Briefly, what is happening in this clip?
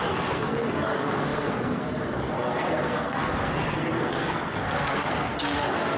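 A table tennis ball clicking off paddles and bouncing on a STIGA Expert table in repeated sharp ticks during rallies, with gaps between points.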